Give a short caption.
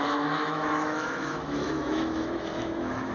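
Several race cars lapping an oval track, their engines revving up and down together.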